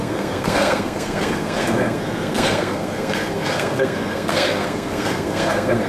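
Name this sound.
medicine ball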